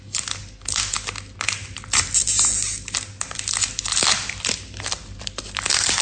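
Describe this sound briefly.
Foil-lined plastic snack wrapper of a sandwich biscuit crinkling and tearing as it is opened by hand, in loud bursts.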